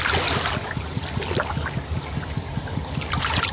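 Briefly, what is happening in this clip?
Shallow, muddy water sloshing and splashing as hands grope through it feeling for fish, with a few sharper splashes.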